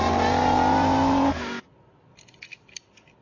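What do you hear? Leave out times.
Race car engines revving and accelerating.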